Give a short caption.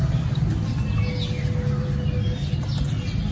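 Birds chirping faintly over a steady low rumble.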